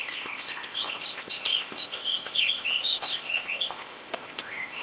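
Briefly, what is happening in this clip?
Small birds chirping and singing in quick, repeated short calls.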